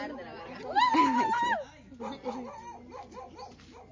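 Several women's voices chattering, with a loud, high, drawn-out call about a second in that lasts under a second.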